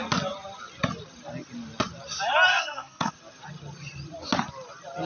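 A volleyball struck hard by hand again and again during a rally, five sharp smacks roughly a second apart, the loudest near the end. A man shouts briefly midway.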